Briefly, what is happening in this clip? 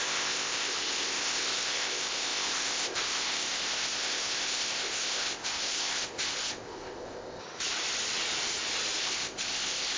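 Compressed-air paint spray gun hissing steadily as it lays a medium wet coat of base color onto a car door.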